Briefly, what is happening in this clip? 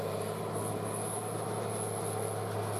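Case IH tractor's diesel engine working steadily under load, driving a Pöttinger Jumbo loader wagon's pickup and rotor as it gathers a grass swath for silage.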